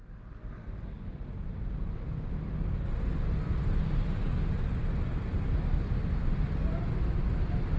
Hsinchu City - Intersection Traffic Noise
Intersection, Traffic Noise, Binaural recordings